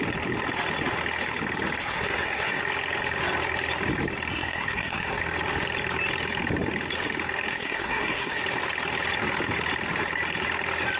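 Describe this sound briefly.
1941 Caterpillar D2 crawler's four-cylinder D3400 diesel running steadily under load as it pulls a two-bottom moldboard plow.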